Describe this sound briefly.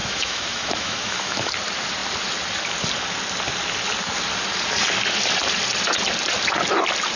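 Steady rain with rainwater running along a kerb, and sneakers splashing and stepping in the shallow water.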